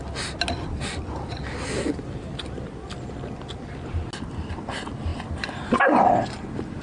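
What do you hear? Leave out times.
Eating sounds.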